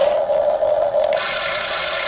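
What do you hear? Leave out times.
A HuiNa 1550 1/12-scale RC excavator's electric motors and gearboxes whirring as the cab swings round and the boom and bucket move.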